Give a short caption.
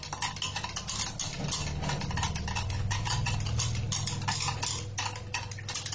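Wire whisk beating curd in a bowl: a fast, continuous run of light ticks as the wires strike the bowl's sides, churning the curd smooth so no lumps remain.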